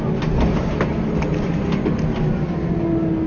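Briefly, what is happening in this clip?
Interior of a Scania L94UB single-deck bus on the move: the diesel engine runs steadily under road noise.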